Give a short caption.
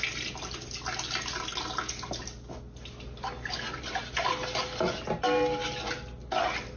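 Beef broth poured into a hot skillet of gravy and stirred in.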